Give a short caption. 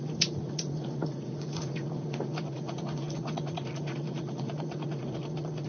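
Someone eating at a table: chewing, with scattered sharp clicks of chopsticks and a spoon against dishes.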